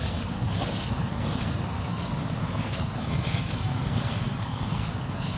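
Steady outdoor ambience: low wind rumble on the microphone under a constant high-pitched hiss.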